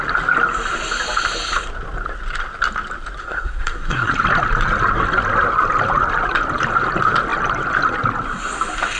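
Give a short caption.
Scuba diver breathing through a regulator underwater.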